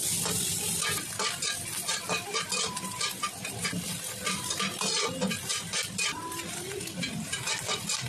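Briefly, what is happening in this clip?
Stainless slotted spatula scraping and clattering against a wok while stir-frying.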